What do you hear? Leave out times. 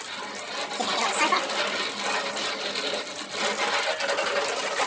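Garden hose spray nozzle spraying water onto a stainless steel barbecue hood and hotplate, hissing and spattering as it rinses the barbecue down.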